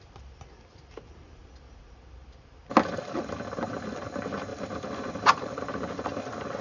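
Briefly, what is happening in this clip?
Kitchen food-prep sounds: a knife cutting on a plastic cutting board and utensils clinking.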